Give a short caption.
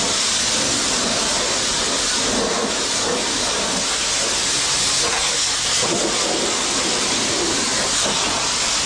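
High-pressure washer wand spraying hot rinse water onto a truck: a loud, steady hiss of spray, with a low motor hum underneath.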